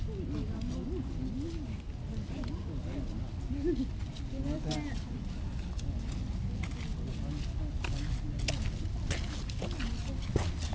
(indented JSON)
{
  "title": "gravel path, Ginkakuji gardens - walkers",
  "date": "2014-11-02 15:12:00",
  "description": "steps gardens sonority",
  "latitude": "35.03",
  "longitude": "135.80",
  "altitude": "96",
  "timezone": "Asia/Tokyo"
}